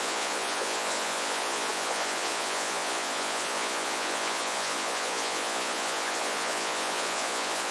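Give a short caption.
Steady rain falling, an even, unbroken hiss with no single drops or thunder standing out.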